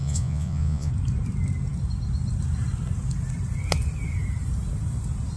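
Wood fire burning in a metal fire pit, crackling faintly, with scattered sharp pops (the strongest about three and a half seconds in) over a low rumble.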